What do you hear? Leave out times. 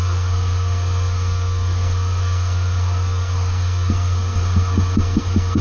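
Steady low electrical hum from the recording setup.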